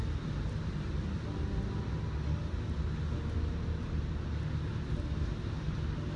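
Paint spray booth exhaust fan running with a steady low rumble.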